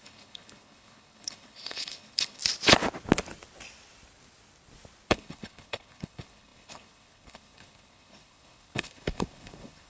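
Handling noise from a camera held indoors at a window: a cluster of sharp knocks and clicks about one and a half to three and a half seconds in, a couple of single ticks, then more knocks near the end.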